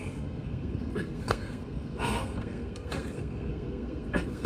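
Burpees on grass: the body's hands and feet hit the ground in short thuds, often in quick pairs about every second and a half, over a steady low outdoor rumble.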